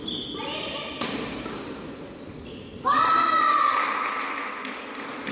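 Badminton rally on a wooden indoor court: sharp racket-on-shuttlecock hits and brief high shoe squeaks, echoing in the hall. About two and a half seconds in, a loud, high-pitched shout starts suddenly and lasts a second or two.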